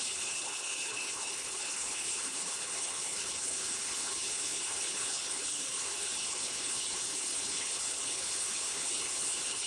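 Food processor motor running steadily, cutting flour into vegan butter and shortening for pie dough; a constant whir with a bright hiss.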